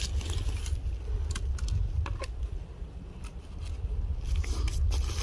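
Scattered sharp clicks and light crackles of a dry stick and twigs being handled as a stick is wedged into a dead black bear's jaws, over a steady low rumble.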